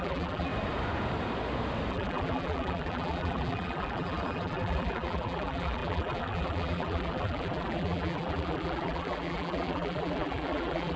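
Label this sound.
flowing water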